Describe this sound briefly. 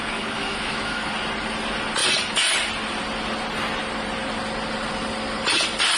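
Pneumatic core wire stripping machine working through wires.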